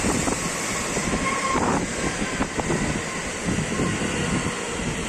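A JR West electric rapid train running past on the adjacent track, its wheels clattering over the rails, with a brief high squeal about a second in.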